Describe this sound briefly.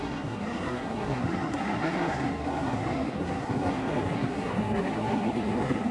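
Vintage tram passing close on street track: a loud rumble of wheels on rails with a low steady hum and a few sharp clicks over the rail joints.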